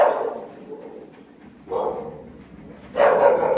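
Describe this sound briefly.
Shelter dogs barking in short, repeated barks.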